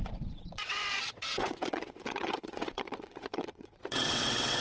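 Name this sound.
drill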